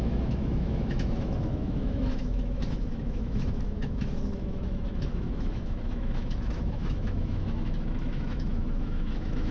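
Inside a Scania OmniCity city bus on the move: a steady low rumble of engine and road, with short rattles and clicks from the fittings. The engine note slides down about one and a half to two and a half seconds in.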